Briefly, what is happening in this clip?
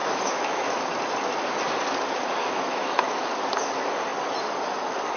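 Evening outdoor ambience.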